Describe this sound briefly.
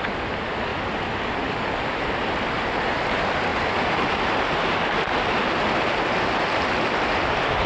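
Kagami River running over its bed: a steady rush of water that slowly swells and fades.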